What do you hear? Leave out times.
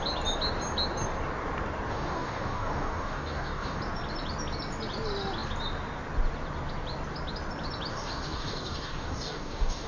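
Songbirds singing: repeated high chirps and rapid trills from more than one bird, pausing briefly now and then, over a steady rushing background noise.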